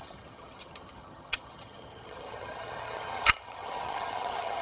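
Steady mechanical hum from a homemade lawnmower generator rig, with two sharp clicks about two seconds apart; after the second click the hum becomes louder and steadier.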